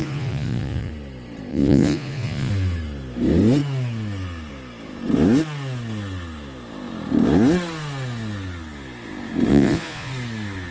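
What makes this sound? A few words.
motorcycle engine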